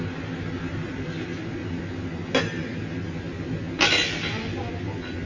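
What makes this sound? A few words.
arc welder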